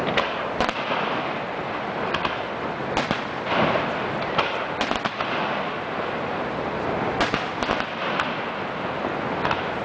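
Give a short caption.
Aerial fireworks shells bursting: irregular sharp bangs, some with crackle, over a steady rushing background.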